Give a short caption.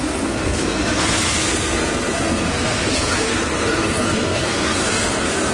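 Freight train of container cars loaded with garbage containers rolling steadily past: a continuous rumble of steel wheels on rail with repeated clicking over the rail joints.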